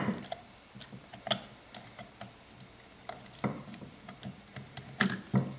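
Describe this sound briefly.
Plastic display module of an industrial temperature transmitter being handled and pulled off its housing: scattered clicks and knocks.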